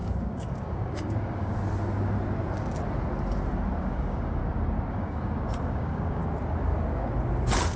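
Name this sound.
engine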